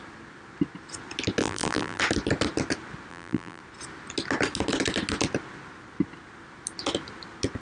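Computer keyboard typing in three short runs of keystrokes with pauses between them.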